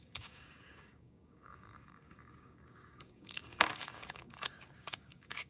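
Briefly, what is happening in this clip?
Craft knife scraping and cutting along the edge of metal foil tape.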